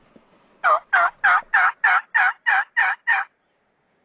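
A run of about ten loud, evenly paced turkey yelps, roughly four a second, called by a hunter to draw a gobble from nearby toms.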